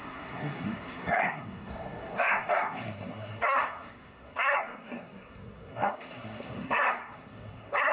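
Black-and-white dog barking: a string of about seven loud, sharp barks, roughly one a second.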